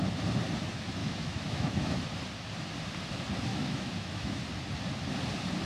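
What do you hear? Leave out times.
Steady rushing roar of Beehive Geyser erupting, with wind buffeting the microphone in uneven gusts.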